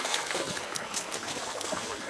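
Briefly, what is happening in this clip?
Lake water lapping and splashing against the side of an inflatable packraft, with wind buffeting the microphone and many small scattered taps and clicks.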